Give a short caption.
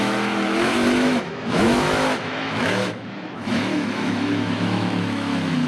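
Monster truck engine revving hard and repeatedly, its pitch rising and falling again and again as the truck drives through its freestyle run.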